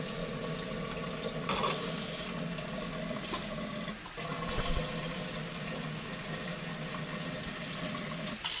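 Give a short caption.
Water draining out of a frog cage's pumice layer and running steadily through the vinyl drain tubing, like a toilet flushing.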